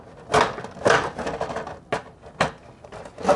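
NordicTrack S22i's plastic side cover being worked back into place by hand: a series of short, sharp plastic clicks and knocks, the loudest a little over half a second in, as the cover halves are pressed together at their clips.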